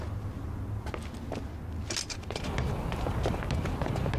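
Footsteps on hard ground: a run of irregular taps and knocks, quickening after about two and a half seconds, over a low steady hum.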